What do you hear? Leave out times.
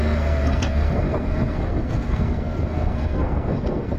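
Kubota KX161-3 midi excavator's diesel engine running steadily while the machine works its boom, arm and swing.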